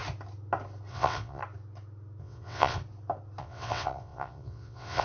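Chef's knife dicing peeled butternut squash on a plastic chopping board: a dozen or so sharp, irregularly spaced strikes of the blade through the flesh onto the board. A steady low hum runs underneath.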